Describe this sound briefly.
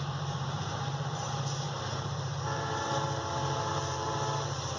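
A pair of GT22 diesel-electric locomotives passing with a steady low engine drone.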